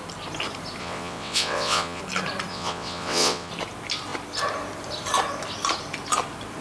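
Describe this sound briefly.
Close-up wet chewing of raw salmon strips marinated in soy sauce, heard as irregular mouth clicks and smacks.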